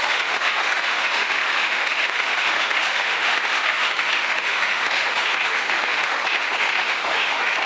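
Audience applause, a dense, steady clapping of many hands that cuts off suddenly near the end.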